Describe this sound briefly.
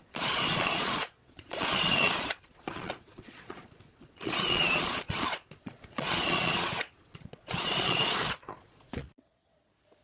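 Cordless drill with a twist bit boring holes through a plywood panel.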